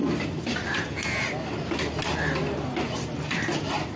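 Heavy fish-cutting knife working a trevally on a wooden log chopping block: irregular sharp knocks as the blade strikes the wood, the loudest about two seconds in and near the end.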